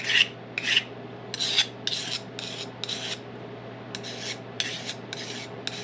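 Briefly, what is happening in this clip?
Steel throwing-knife blade stroked against a handheld sharpening plate.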